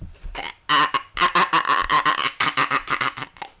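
A man laughing loudly in quick, repeated bursts, about four or five a second.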